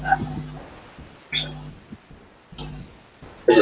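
A man's voice heard over a video-call microphone: a few short, isolated vocal sounds in quiet gaps, with a low hum that cuts in and out with them, then a spoken "okay" near the end.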